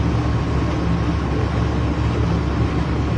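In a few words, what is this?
stationary engine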